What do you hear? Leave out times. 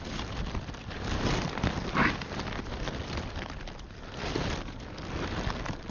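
Rain falling steadily.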